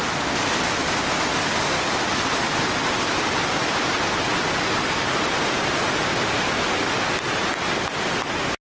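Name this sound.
river rapids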